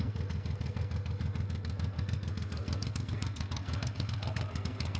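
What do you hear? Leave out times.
Motorcycle engines at a drag-race start line.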